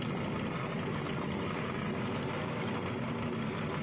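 Racing powerboat outboard engine idling steadily.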